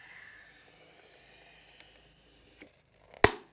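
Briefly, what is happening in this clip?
A blade scoring a rigid foam insulation board with a faint, even scraping.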